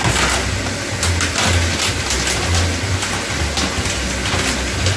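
Bacon bits shaken out of a plastic bag onto a salad: a few light clicks and rustles, over a low hum that comes and goes.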